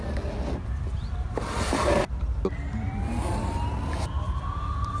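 A pen scratching marking lines onto masking tape stuck to a canoe's hull, drawn against a straight-edge in two strokes of about a second each. Behind it is a low steady rumble, and in the second half a faint whine rises slowly in pitch.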